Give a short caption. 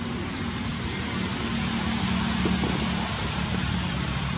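Outdoor ambience.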